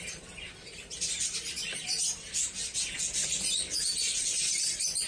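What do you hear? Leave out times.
Small birds chirping, many short high calls overlapping without pause.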